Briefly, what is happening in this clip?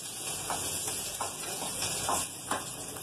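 Oil sizzling in a metal kadai as a tempering of mustard seeds, urad dal, dried red chillies, curry leaves and asafoetida fries, stirred with a metal ladle that clicks sharply against the pan several times.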